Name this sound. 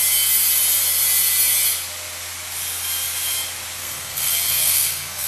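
welding arc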